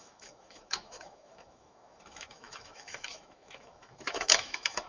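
Paper rustling and crackling as folded entry slips are tipped out of an envelope into a hat, in scattered short crinkles with the loudest flurry about four and a half seconds in.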